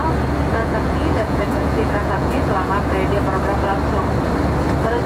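Steady cabin noise of an Airbus A320 airliner in flight, a constant low hum of the engines and rushing air. Indistinct voices of passengers and crew sound over it.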